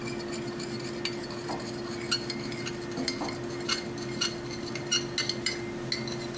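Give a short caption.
Glass stirring rod stirring salt water in a glass beaker, clicking lightly and irregularly against the beaker wall as the sodium chloride dissolves. A steady low hum runs underneath.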